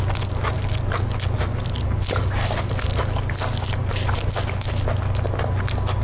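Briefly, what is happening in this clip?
Close-miked eating by hand: wet chewing of rice and curry with frequent sharp lip and mouth clicks, and fingers squishing rice with curry on the plate, over a steady low hum.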